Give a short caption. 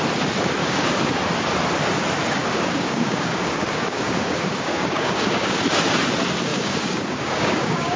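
Steady wind buffeting the microphone over the wash of choppy sea water, an even rushing noise with no distinct events.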